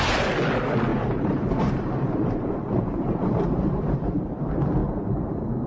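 Thunder: the crack of a close strike fades over the first second or so into a long, rolling rumble, which swells again near the end.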